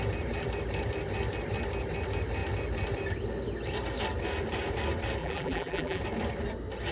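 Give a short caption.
Monoprice MP Select Mini 3D printer printing: its stepper motors whir and buzz as the print head and bed move, over a steady mechanical drone.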